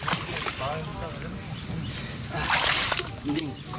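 Legs wading through shallow muddy mangrove water, sloshing and splashing, with a louder splashy stretch about three seconds in.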